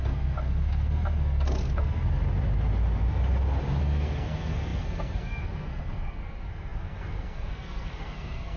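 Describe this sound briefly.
Inside a truck cab.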